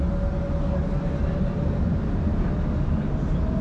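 Dubai Tram running: a steady low rumble with a thin steady whine that fades about halfway through, and a slightly higher whine rising in near the end.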